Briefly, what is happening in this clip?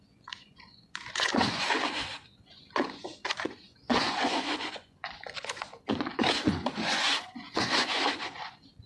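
Hands crushing and crumbling lumps of dry red dirt in a basin, with the crunch of breaking clods and the patter of loose earth falling back.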